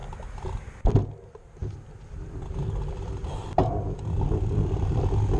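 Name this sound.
wind noise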